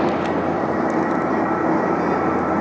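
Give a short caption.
Jet engines of an Airbus A330 airliner at takeoff thrust.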